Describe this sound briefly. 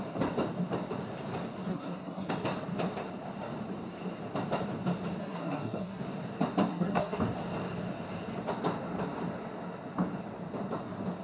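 Electric train running at speed, heard from inside the passenger car through a tunnel: a steady rumble and hum from the running gear, with the wheels knocking and clattering over the rails throughout.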